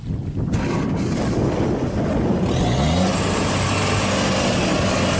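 Kubota DC-70 rice combine harvester's diesel engine revving up under heavy load about halfway through, then holding a steady high speed, as the machine strains to drive its tracks out of deep mud while belching black smoke.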